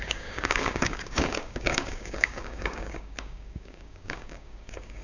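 Paper instruction leaflet rustling and crinkling as it is unfolded and handled, in irregular crackles that thin out after about three seconds.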